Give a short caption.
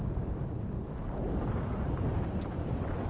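Wind buffeting the microphone of a GoPro action camera on a moving road bike: a loud, steady rush of wind noise, heaviest in the low end.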